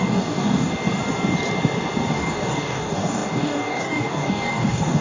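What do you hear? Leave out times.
Airbus A321neo's Pratt & Whitney PW1100G geared turbofans at low taxi power: a steady engine whine with a few held tones over a rumble.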